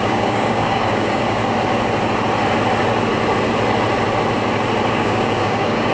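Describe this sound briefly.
Single-engine light aircraft's piston engine and propeller droning steadily in cruise, heard from inside the cockpit.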